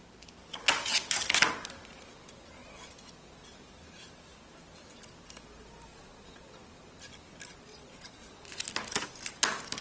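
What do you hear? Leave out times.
Handling noise from thin enameled wire being wound around matchstick pegs on a wooden paddle.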